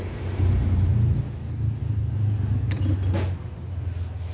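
Low, steady rumble of a motor vehicle engine running, strongest from about half a second in. A few sharp metal clicks come past the middle as the turbocharger's parts are pulled apart and handled.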